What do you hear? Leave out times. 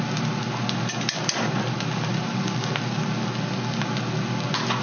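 Chicken feet sizzling as they cook, over a steady low hum.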